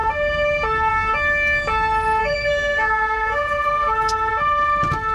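French two-tone emergency-vehicle siren sounding a steady alternating low-high call, each note held about half a second.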